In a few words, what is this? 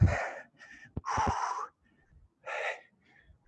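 breathing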